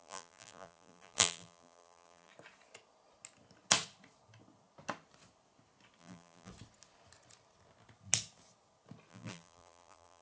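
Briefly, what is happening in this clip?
K'nex plastic rods and connectors clicking and snapping together as they are handled and pushed into place: irregular sharp clicks, with a few louder snaps.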